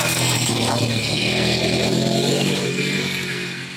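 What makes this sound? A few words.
ATV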